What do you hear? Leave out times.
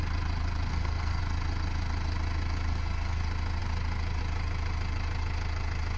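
Mahindra Arjun Novo 655 4x4 tractor's diesel engine running steadily as the tractor drives slowly along.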